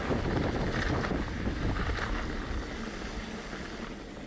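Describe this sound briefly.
Wind rushing over the microphone of a handlebar-mounted camera, mixed with tyres rolling over loose gravel and dirt on a mountain bike descending a trail. The rush rises and falls with the ride.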